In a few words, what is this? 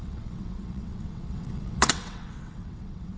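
trim clips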